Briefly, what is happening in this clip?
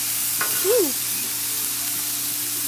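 Ground-beef smash burger patties and hot dogs sizzling steadily on a Blackstone flat-top griddle, a raw patty among them just pressed flat with a spatula.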